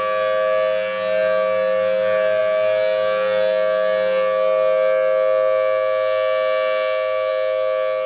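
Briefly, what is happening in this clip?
Federal Signal Thunderbolt 1000T outdoor warning siren sounding its steady full-alert tone, a loud held chord of two close notes.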